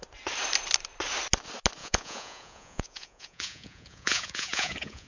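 A pistol firing a quick string of about six shots during a USPSA stage run, the last shot after a short pause, followed near the end by a stretch of rustling noise.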